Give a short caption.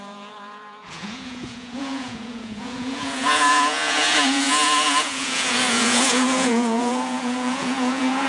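Rally car engines at high revs on a special stage, accelerating, lifting off and changing gear through tight bends, with some tyre squeal. Several separate passes, first a Citroën DS3 R3, with the engine note jumping abruptly between them.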